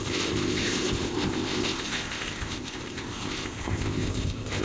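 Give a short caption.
Wire shopping cart rolling over rough pavement, its basket and the loose metal car parts in it rattling.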